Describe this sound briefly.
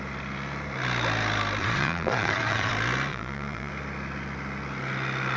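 Fiat 640 tractors' diesel engines running under load as one tows the other, bogged down in mud, out on a rope.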